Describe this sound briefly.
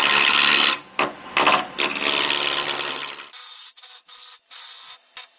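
Half-inch bowl gouge cutting glued-up walnut blocks spinning on a wood lathe at about a thousand RPM.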